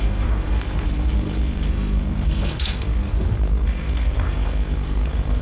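Steady low mains hum and hiss of an old television soundtrack, with one faint short sound about two and a half seconds in.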